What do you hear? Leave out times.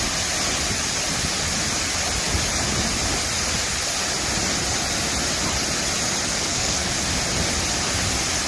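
Helmcken Falls, a tall waterfall partly encased in ice, pouring onto its ice cone: a loud, steady rush of falling water.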